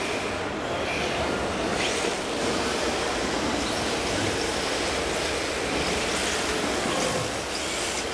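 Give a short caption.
1/10-scale electric RC drift cars sliding on a smooth indoor floor: a steady scrubbing hiss from their hard plastic drift tyres, with motor whine that rises and falls in pitch as the throttle changes.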